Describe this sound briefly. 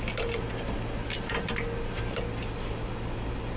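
Red two-ton hydraulic floor jack being pumped by its long handle to lift a car: repeated metallic clicks and rattles from the handle and pump, with a short squeak that keeps coming back with the strokes. A steady low hum runs underneath.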